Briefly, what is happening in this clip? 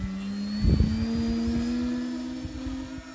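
Radio-controlled balsa P-51 model plane's motor and propeller droning in flight just after take-off, one steady note that climbs slowly in pitch.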